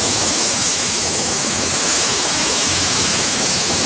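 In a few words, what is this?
torch flame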